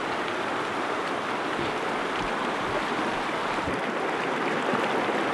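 Fast, shallow river rushing over rocks: a steady, loud rush of water.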